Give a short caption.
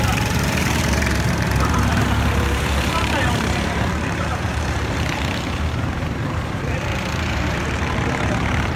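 Several rental go-karts lapping the track, their small engines droning and changing pitch as they brake and accelerate.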